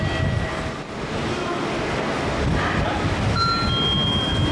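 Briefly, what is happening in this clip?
An N700 Series Shinkansen train pulling out of the station, its running gear rumbling low and unevenly as it moves off.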